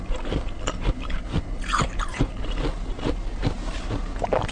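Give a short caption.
Close-miked mouth sounds of a person eating slush ice: irregular crunchy bites and wet sucking and slurping on the soft frozen ice.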